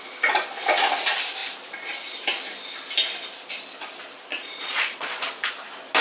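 Garlic cloves, green chillies and spices tipped from a small plate into a plastic food-processor bowl: scattered clicks and clatters of pieces dropping in and the plate knocking against the bowl, with one louder clatter near the end.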